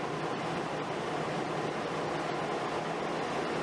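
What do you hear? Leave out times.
Heavy demolition excavators working steadily: a long-reach Liebherr R 950 Demolition and wheeled excavators running their diesel engines and hydraulics, with masonry crumbling as the long front tears into the building.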